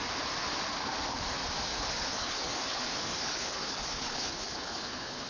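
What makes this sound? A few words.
ambient noise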